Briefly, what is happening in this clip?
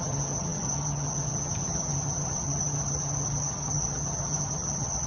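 Insect chorus: a steady high-pitched drone over a low background rumble.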